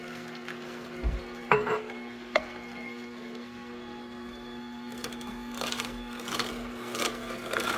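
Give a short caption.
AICOOK slow cold-press juicer running with a steady, quiet motor hum as celery stalks are fed into its chute.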